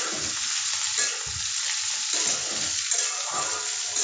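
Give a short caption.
Diced bottle gourd frying in a steel kadhai: a steady sizzle, with a metal spatula scraping and knocking against the pan as the pieces are stirred.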